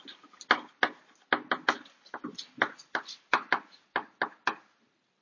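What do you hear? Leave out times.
Chalk writing on a blackboard.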